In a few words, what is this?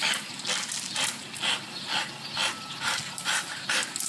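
dog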